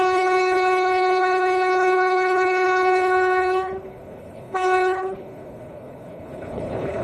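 Indian Railways electric locomotive's horn: one long steady blast of about four seconds, then a short blast about a second later. A low rumble grows louder near the end.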